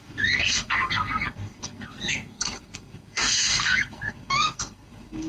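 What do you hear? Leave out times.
Budgerigars chattering.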